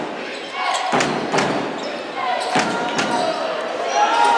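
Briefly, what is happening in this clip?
Basketball game sound in an indoor arena: the ball bouncing on the court amid voices and hall noise.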